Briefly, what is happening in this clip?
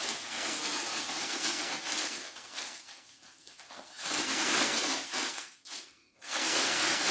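Plastic roasting bag rustling and crinkling as it is twisted and tied shut around a whole carp.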